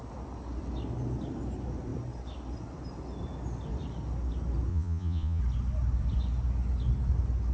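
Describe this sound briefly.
Outdoor ambience by a pond.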